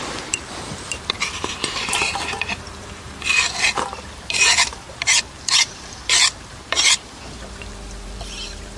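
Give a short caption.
Kitchen utensils and cookware being handled while food is prepared: a run of short scrapes, rubs and sharp clicks at irregular intervals.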